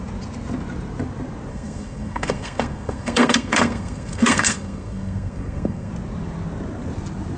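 Plastic bottles and their return hoses being handled: a cluster of sharp plastic clicks and knocks about two and a half to four and a half seconds in, and a few softer taps near the end, as the injector return-flow test bottles are taken off and set down on the plastic engine cover.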